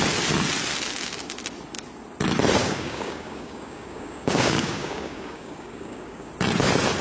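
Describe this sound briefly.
1000-shot fireworks cake firing a dense barrage of shots and bursts in rapid succession, with fresh loud volleys starting suddenly several times.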